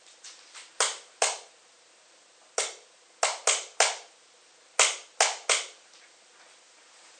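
Nine sharp, short impacts in uneven groups, each ringing out briefly in a small room.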